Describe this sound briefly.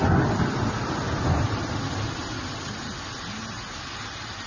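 Heavy rain pouring steadily.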